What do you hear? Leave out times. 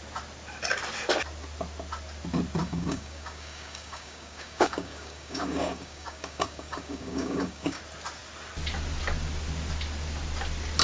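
Scattered light clicks and knocks from setting up a workpiece in a lathe's four-jaw chuck and centring it with a dial test indicator.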